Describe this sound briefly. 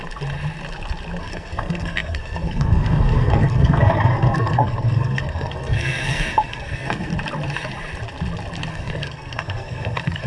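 Scuba diver breathing through a regulator underwater.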